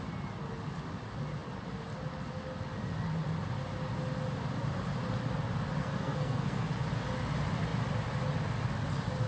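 Steady low engine rumble, a little louder from about two and a half seconds in, with a faint steady high whine above it.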